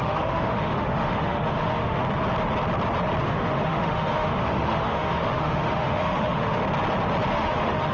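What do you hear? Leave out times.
Briggs & Stratton LO206 four-stroke go-kart engines idling steadily on the grid, very loud and close to the microphone, with no revving.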